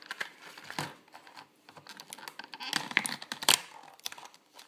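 Plastic toy packaging being handled: irregular clicks and crinkles, with one sharper click about three and a half seconds in.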